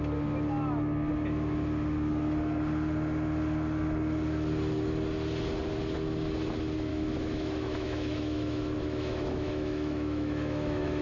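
Speedboat engine running under way at a steady, unchanging pitch.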